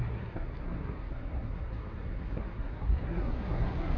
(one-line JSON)
{"title": "Andong St., Taipei City - Footsteps sound", "date": "2014-05-02 11:57:00", "description": "Traffic Sound, Footsteps sound, Walking in the streets", "latitude": "25.05", "longitude": "121.54", "altitude": "8", "timezone": "Asia/Taipei"}